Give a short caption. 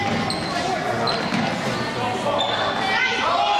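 Basketball game in a gymnasium: the ball bouncing on the hardwood floor amid players and spectators calling out, all echoing in the large hall.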